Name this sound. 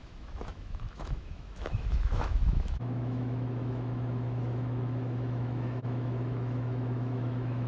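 machine hum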